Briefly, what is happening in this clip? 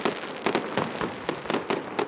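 Fireworks display.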